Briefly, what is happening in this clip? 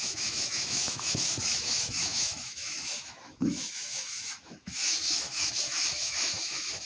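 Whiteboard duster wiping marker off a whiteboard: long rubbing strokes, hissy and high-pitched, broken by short pauses, with a few sharp knocks between strokes.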